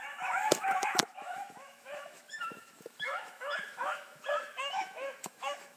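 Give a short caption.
A pack of hounds baying on a run.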